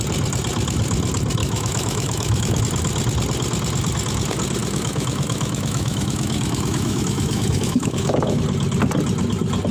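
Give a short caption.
A fishing boat's engine running steadily at idle, a constant low hum with a fast, even pulse, while the net is hauled aboard.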